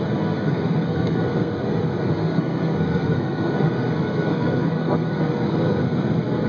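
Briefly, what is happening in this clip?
Cabin noise of a Boeing 737-800 on approach, heard from a window seat over the wing: the steady rush of airflow and the CFM56-7B turbofan engines running, with a steady hum through it.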